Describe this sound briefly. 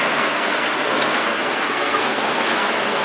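A pack of street stock race cars lapping the track, their V8 engines running hard together in a loud, steady, unbroken din.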